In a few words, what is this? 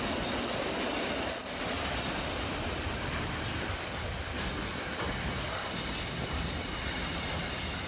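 freight train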